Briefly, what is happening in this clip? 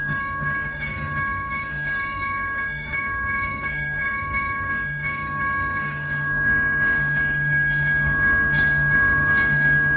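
Two General Signals Type 1 electromechanical railroad crossing bells ringing continuously with rapid, even strikes, meaning the crossing signals are activated for an approaching train.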